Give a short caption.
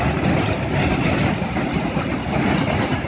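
Steady rushing roar of a large waterfall, Dudhsagar Falls' water pouring down the cliff into its plunge pool.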